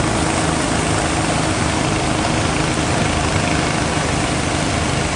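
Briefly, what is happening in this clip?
Steady drone of a fishing boat's engine running over the wash of breaking surf.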